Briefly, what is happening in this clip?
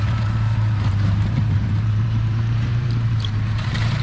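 Snowmobile engine running at speed, heard from the rider's seat: a steady drone whose pitch steps up and down as the throttle changes.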